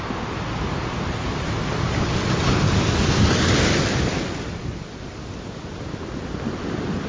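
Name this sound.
noise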